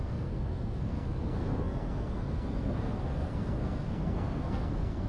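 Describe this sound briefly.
Steady rumble of wind on the microphone, mixed with the road noise of a car driving along a street.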